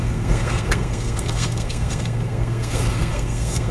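Trading card and clear plastic holder being handled: soft rustling and a few light clicks as the patch card is fitted into a top loader, over a low steady hum.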